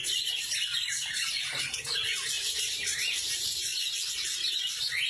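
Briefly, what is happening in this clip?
A flock of budgerigars and cockatiels chattering and chirping without a break, many short calls overlapping.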